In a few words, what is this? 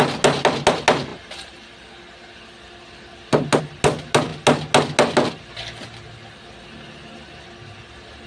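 hammer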